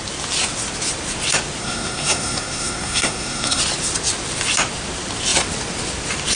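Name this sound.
playing cards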